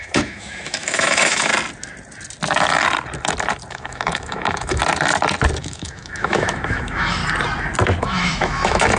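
Links of a steel chain clinking and rattling together in irregular bursts as the chain is pulled through a whole raw chicken, with one sharp clank about seven and a half seconds in.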